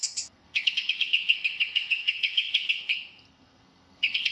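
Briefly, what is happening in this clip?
Songbird calls from a masteran training recording.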